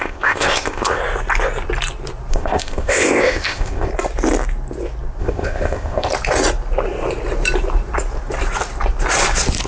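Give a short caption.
Close-miked chewing and biting by a person eating sauce-glazed meat. Many sharp, wet mouth clicks come at irregular intervals, with a few louder bites standing out.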